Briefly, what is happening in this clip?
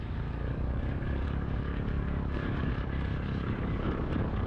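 Motor scooter on the move, with wind rumbling hard on the microphone over the scooter's engine running steadily.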